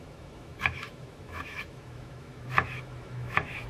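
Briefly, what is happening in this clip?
A kitchen knife slices strawberries on a wooden cutting board.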